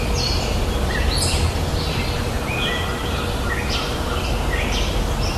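Small birds chirping in many short, quick calls over a steady outdoor background hiss and low rumble.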